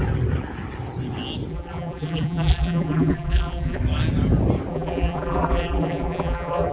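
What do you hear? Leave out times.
Aerobatic propeller plane's 330-horsepower piston engine running hard through its manoeuvres.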